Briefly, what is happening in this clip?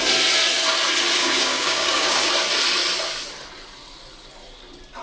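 American Standard Afwall toilet flushed by its Sloan Royal flushometer valve, 1.6 gallons per flush.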